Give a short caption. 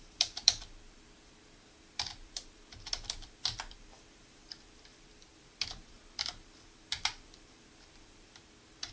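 Computer keyboard typing: irregular single keystrokes with pauses between them.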